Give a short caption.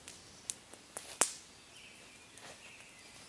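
Campfire crackling over a faint steady hiss, with scattered sharp pops.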